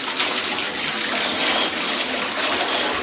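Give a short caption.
Bathtub tap running, water pouring steadily into the tub as it fills.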